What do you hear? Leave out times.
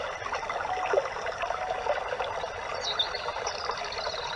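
Water trickling steadily, with birds calling over it.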